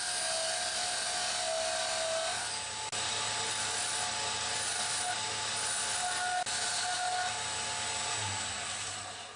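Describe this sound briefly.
A Pinnacle wood lathe runs while a hand-held turning tool cuts into the spinning wooden pepper-mill blank.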